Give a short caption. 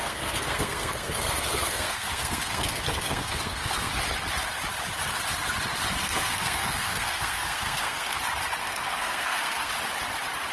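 Steady hiss of light rain on a corrugated metal roof overhead, with gusts of wind buffeting the microphone.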